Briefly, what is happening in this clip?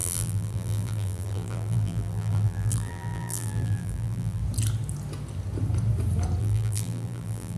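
Soft eating-by-hand sounds: fingers working rice and picking through a steel bowl of small-fish curry.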